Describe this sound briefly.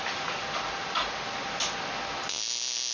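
High-voltage arc from an Arduino-driven flyback transformer, buzzing across a string of five high-voltage capacitors. It comes in two bursts.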